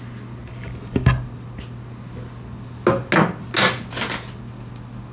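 Small metal watchmaking tools being handled at a workbench: about five light clinks and knocks, one about a second in and a quick cluster past the middle, over a steady low hum.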